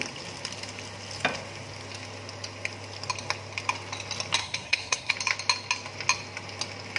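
Minced pork sizzling in a frying pan while a wooden spatula stirs it, then a spoon scraping and clinking against a ceramic bowl as egg-coated cold rice is tipped into the pan, with many quick taps from about three seconds in.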